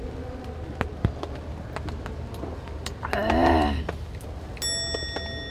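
Light scattered ticks and clicks, a short hummed vocal sound about halfway through, then a bright chime that starts suddenly and rings on, with a sharp knock just before the end.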